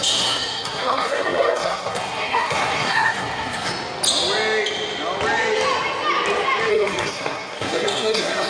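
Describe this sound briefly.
Basketball game sounds in an echoing gymnasium: a basketball bouncing on the hardwood court amid overlapping shouts and chatter from players, coaches and spectators.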